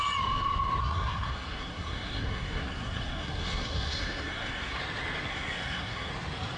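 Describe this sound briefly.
Steam locomotive 60103 Flying Scotsman, a three-cylinder LNER A3 Pacific, running with a train of coaches over a low rumble.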